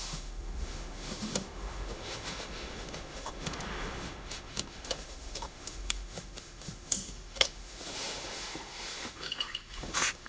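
Small metal drum-brake parts and tools clinking and tapping as they are handled: scattered light clicks and clinks over a faint low hum.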